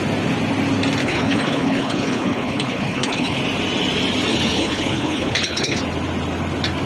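Niigata NFB6W wheeled asphalt paver running steadily while laying hot-mix asphalt, a constant diesel engine drone and machinery hum. A few light metallic clinks come through it.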